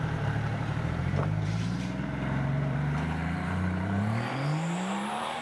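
Old Chevrolet C10 pickup's engine running at low revs, then revving up as the truck pulls away, its pitch rising over the last couple of seconds.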